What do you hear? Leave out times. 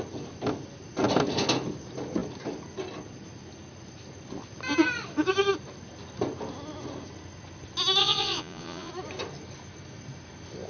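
Goats bleating.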